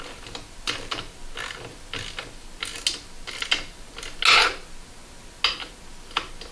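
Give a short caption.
Hand tools clicking and clinking against metal parts at an uneven pace.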